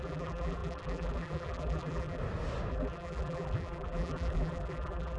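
Steady low rumble of wind on the microphone, with a few faint soft scuffs of footsteps in sand.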